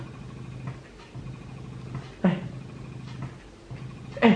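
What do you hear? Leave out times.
Spectra electric breast pump running.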